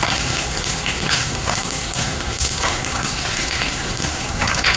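Chef's knife slicing asparagus on a thick wooden chopping board: a string of soft, irregular taps, about two or three a second, over a faint steady sizzle of oil frying in a pan.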